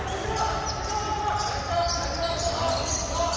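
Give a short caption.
A basketball being dribbled on a hardwood gym floor during play, amid indistinct voices of players and spectators in the gym.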